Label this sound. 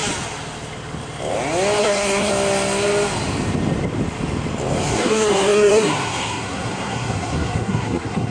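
chainsaw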